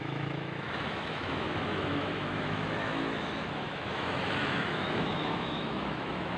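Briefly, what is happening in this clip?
Close city road traffic: motorcycle and car engines running alongside and passing, over a steady rush of road noise.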